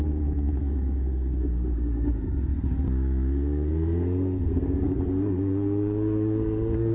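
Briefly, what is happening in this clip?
Kawasaki Ninja H2's supercharged inline-four engine running loud, its pitch falling in steps with short sharp upward jumps, as when slowing through the gears with downshift blips.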